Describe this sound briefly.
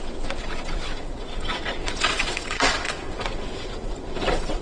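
Hands working at the edge of a log cabin's damaged roof: rustling, crinkling and scraping of roofing material and debris, with a few sharp knocks.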